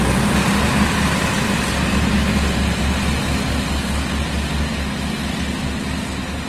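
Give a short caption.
HŽ 7122-series diesel railcar pulling away: its diesel engine runs quietly.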